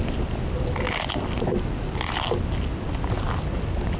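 A tortoise biting into a whole raw cucumber: three crisp crunching bites about a second apart.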